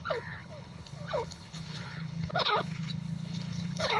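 Grey francolin giving short calls, four notes each sweeping down in pitch, spaced about a second or more apart, the third the loudest, over a low steady hum.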